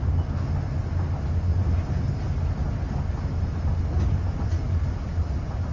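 Running noise heard inside a moving Osaka Metro New Tram, a rubber-tyred automated guideway train: a steady low rumble from the tyres and drive.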